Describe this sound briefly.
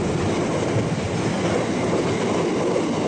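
A train running along the track.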